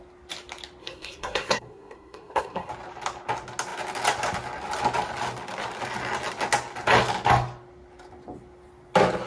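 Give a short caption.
Keycap packaging being handled on a table: a cardboard box and clear plastic keycap trays sliding, tapping and clicking.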